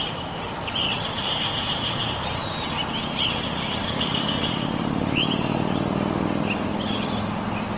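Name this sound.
woodpecker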